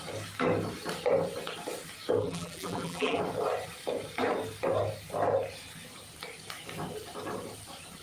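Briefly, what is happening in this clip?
A spatula stirring and scraping sliced onions and whole spices frying in oil in a nonstick kadai. Irregular scrapes and knocks against the pan sit over a faint sizzle, as the onions are fried toward golden brown and kept moving so they don't burn.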